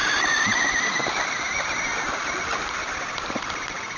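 Electric motor of a Tamiya Mad Bull RC buggy whining as it drives over grass, its pitch wavering with the throttle and fading after about a second and a half as the car moves away. A few sharp clicks come near the end, over a steady hiss.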